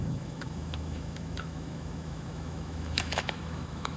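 Low steady electrical hum with a few faint clicks and taps, the sharpest a quick cluster about three seconds in.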